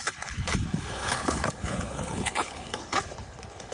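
Skateboard wheels rolling on concrete with a steady rumble, broken by about half a dozen sharp clacks of the board and wheels hitting the ground.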